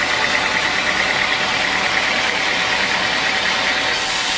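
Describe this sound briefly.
Band sawmill running steadily, its blade sawing teak slabs into boards.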